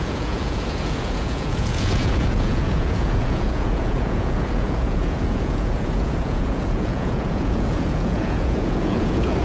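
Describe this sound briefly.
Space Shuttle Columbia lifting off: the two solid rocket boosters and three main engines running at full thrust in a loud, continuous rumbling roar.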